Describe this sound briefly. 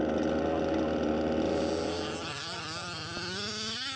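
Small two-stroke petrol engines of 1/5-scale RC cars running hard, high-pitched and buzzing.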